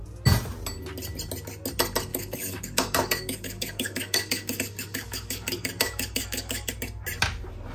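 A fork beating egg yolk and milk in a small bowl, its tines clicking rapidly against the bowl several times a second. A sharp clink sounds about half a second in, and a knock near the end.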